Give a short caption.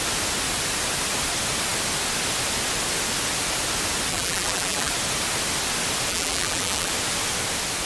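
Steady static hiss, like white noise.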